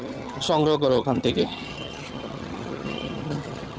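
Steady outdoor street noise of road traffic and a market crowd, with a man's voice speaking briefly about a second in.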